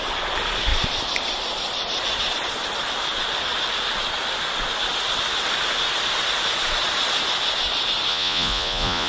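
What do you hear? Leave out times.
Stream water rushing over rock slabs.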